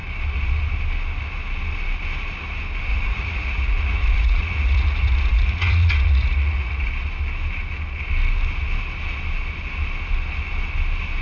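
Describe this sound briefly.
Wind rushing over a camera mounted outside a moving vehicle, with a steady low rumble of wind buffeting and road noise.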